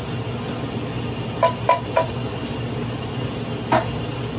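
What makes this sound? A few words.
cooking pot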